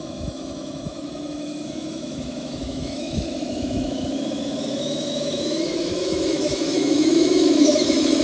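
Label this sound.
RC truck sound module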